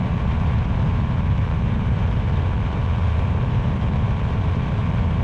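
Quad City Challenger II ultralight's engine and propeller droning steadily in flight, heard from inside the cockpit with wind noise over it.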